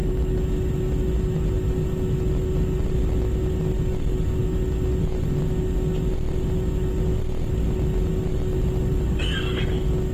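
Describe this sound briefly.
Airbus A319-100's jet engines heard from inside the passenger cabin during takeoff.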